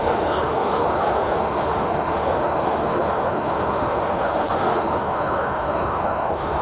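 A chorus of night insects trilling steadily at a high pitch, over a low, even background hiss.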